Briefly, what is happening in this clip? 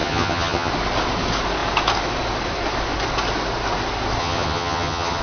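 OO gauge model diesel locomotive and wagons running along the track: a steady rushing rolling noise with scattered light clicks as the wheels pass over rail joints.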